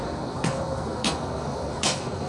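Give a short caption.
Hands slapping and punching iron-palm conditioning bags.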